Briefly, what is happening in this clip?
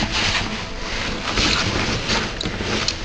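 Continuous scraping and rubbing of a caver's suit and gear against rock, with many small knocks, as the caver squeezes through a narrow cave passage.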